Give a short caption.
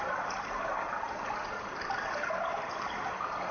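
Rushing, flowing water played as a recorded soundscape through a theatre's sound system.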